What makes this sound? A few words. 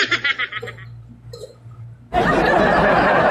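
laughter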